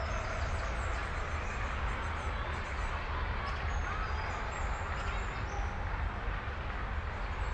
Eversten Holz, Oldenburg - Brunnenlauf, kids marathon
starting...
(Sony PCM D50, Primo EM172)